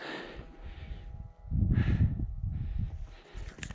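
A hiker breathing hard after climbing to a high mountain pass: a few heavy breaths, with a low rumble of wind on the microphone through the middle.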